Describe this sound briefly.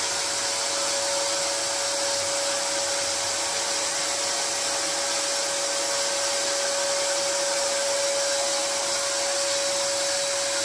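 Electric paint spray gun running steadily as it sprays paint onto a wall: a constant rush of air with a steady whine.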